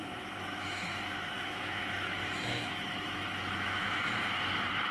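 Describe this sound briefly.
Twin-turboprop airliner, a de Havilland Canada Dash 8, approaching to land with gear down: its engine and propeller noise grows steadily louder as it comes closer.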